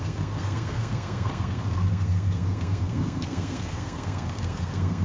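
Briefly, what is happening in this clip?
Motorboat engine running at idle as a steady low rumble, mixed with wind buffeting the microphone.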